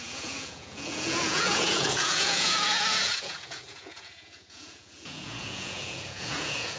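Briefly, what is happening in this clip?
Riding noise from an electric quad with a chain-driven QS180 motor on a dirt trail: a loud rattle and crunch from the drive chain and tyres over the ground, swelling and easing with the terrain.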